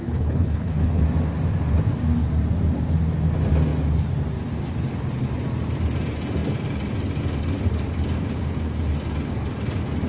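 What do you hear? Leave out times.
Optare Solo M950 single-deck bus heard from inside the saloon while under way in slow traffic. Its diesel engine drones steadily, the pitch shifting as it slows and pulls away.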